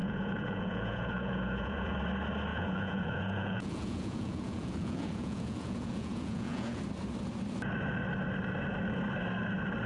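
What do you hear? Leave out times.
Winged sprint car's V8 engine running on the track, picked up by a camera mounted on the car. The engine note holds fairly steady.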